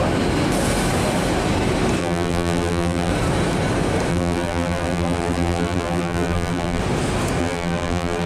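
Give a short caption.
Steady low rumble and hum of a Great Western Railway bi-mode Intercity Express train standing at the platform with its underfloor diesel engines running.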